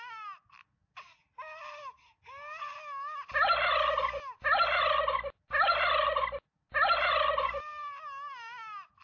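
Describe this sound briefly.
Baby macaque crying in distress after being left by its mother.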